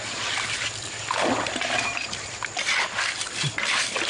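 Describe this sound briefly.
Wet gravel and pebbles being scooped, scraped and dug by hand and with a digging tool at a stream's edge: irregular crunches and scrapes of stones, with splashes and sloshing of shallow water over the stream's steady flow.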